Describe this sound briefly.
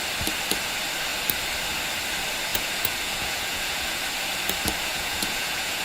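Steady hiss of a microphone's noise floor with scattered faint clicks and taps at irregular intervals, from a computer mouse being worked.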